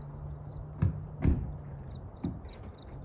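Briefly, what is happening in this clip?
A truck engine idles with a steady low hum.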